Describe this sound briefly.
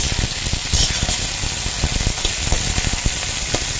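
Insect pupae and sliced onion frying in a metal wok: a steady sizzle.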